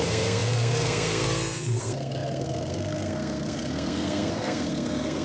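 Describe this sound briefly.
Small engines of a quad and pitbikes running and revving, in several cut-together clips.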